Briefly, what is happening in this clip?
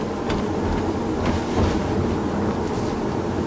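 Steady low road and tyre rumble inside the cabin of a 2017 Tesla Model S electric car rolling at about 30 km/h, with no engine sound. A few faint clicks sound over it.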